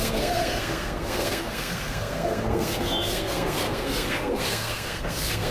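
Blackboard duster rubbing back and forth over a chalkboard, erasing chalk writing in a run of faint repeated strokes.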